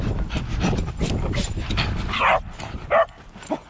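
Small dogs yipping and barking in short calls over a low rumble; the rumble drops away about two and a half seconds in, leaving a few separate yips.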